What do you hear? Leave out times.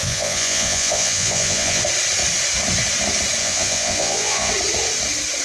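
Chopped onion sizzling as it sautés in olive oil in a pot, stirred with a wooden spoon.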